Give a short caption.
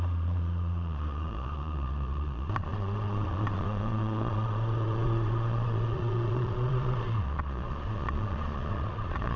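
Honda CB1000R inline-four engine running under way, heard from on board the moving motorcycle. Its note holds fairly steady and changes pitch several times.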